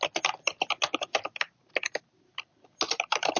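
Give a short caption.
Typing on a computer keyboard.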